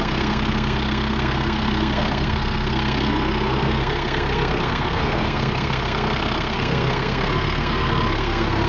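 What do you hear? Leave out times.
Compact tractor engine running steadily as the tractor drives with a front-loader full of poles.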